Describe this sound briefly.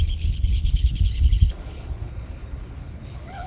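Wind rumbling on the microphone.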